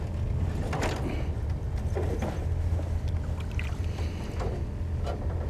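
Soft splashing of water as a peacock bass is lowered into it by hand and released, a couple of light splashes about one and two seconds in, over a steady low rumble.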